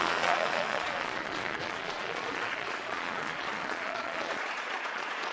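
Applause from a small seated audience, a steady clapping that eases off slightly toward the end, with a few faint voices over it.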